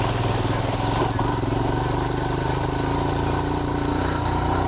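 Royal Enfield Himalayan single-cylinder motorcycle engine running at steady revs while riding through a muddy lane. It cuts off abruptly near the end, leaving silence.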